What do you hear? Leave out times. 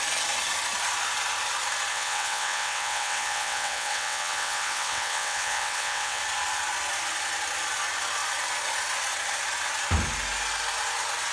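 Vintage battery-operated tin toy Volkswagen Beetle convertible by TN Nomura running across a wooden floor.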